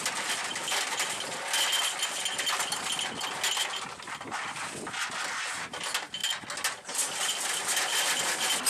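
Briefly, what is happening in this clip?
Metal clinking and clattering of cannon rounds and the AV-8B Harrier II's linked feed chute being handled during ammunition loading.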